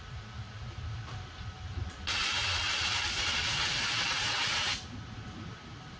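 Electric arc welding on steel plate: a loud, even crackling hiss that starts about two seconds in and stops suddenly under three seconds later, one short weld. A single sharp click near the end.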